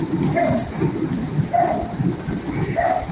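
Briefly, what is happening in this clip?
Insects trilling steadily in a high, pulsing chirr.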